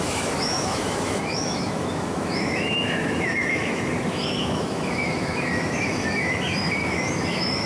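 Outdoor ambience: a steady background hiss with many small birds chirping, short rising and falling calls repeated over and over.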